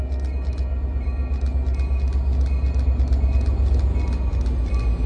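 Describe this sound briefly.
An MBTA diesel locomotive rolls slowly past close by.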